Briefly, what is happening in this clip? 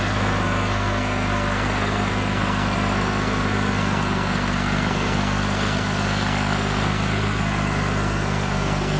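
Ford New Holland farm tractor's diesel engine running steadily under load, pulling a tractor-mounted super seeder.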